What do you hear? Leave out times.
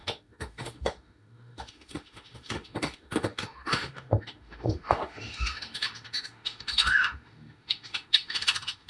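Small metal parts of a vintage balance scale clicking and clinking irregularly as they are handled and fitted together during reassembly.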